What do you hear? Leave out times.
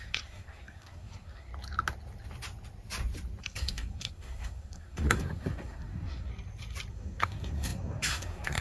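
A cat crunching dry kibble: a steady, irregular run of small crisp crunches and clicks as it chews.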